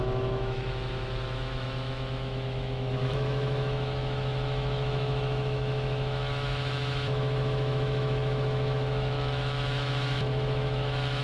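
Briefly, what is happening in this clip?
Paramotor engine and propeller running steadily.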